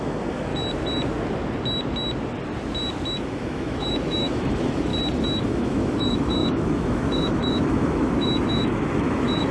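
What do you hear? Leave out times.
DJI Mini 2 remote controller sounding its Return-to-Home alert.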